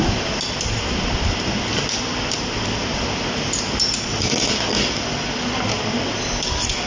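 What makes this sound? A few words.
cutlery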